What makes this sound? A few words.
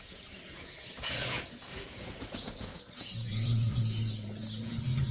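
bear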